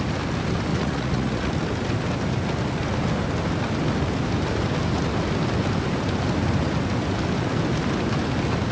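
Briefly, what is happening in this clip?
Heavy rain mixed with wind and ocean surf: a dense, even rush of noise with most of its weight in the low end, steady throughout.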